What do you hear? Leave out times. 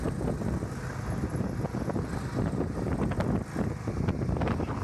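Motorcycle on the move.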